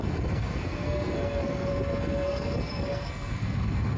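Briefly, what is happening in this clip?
Volvo B7TL double-decker bus's 7-litre six-cylinder diesel pulling away and accelerating past, its pitch climbing again and again through the gears.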